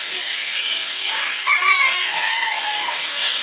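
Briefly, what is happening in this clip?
Birds calling and chirping.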